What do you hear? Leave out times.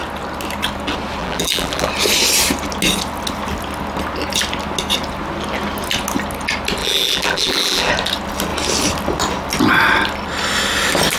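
People slurping up spicy instant ramen noodles, with several drawn-out slurps, and forks clicking against plates in between.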